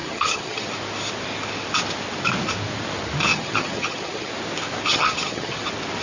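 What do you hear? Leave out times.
Scissors snipping slits into a handmade small-pet toy: scattered, irregular short crisp snips and handling clicks over a steady background hiss.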